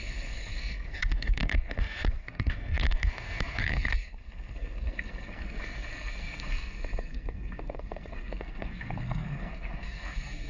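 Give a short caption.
Scuba diver breathing through a regulator underwater.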